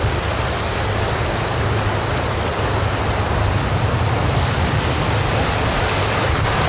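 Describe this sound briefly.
Sea waves washing against shoreline rocks.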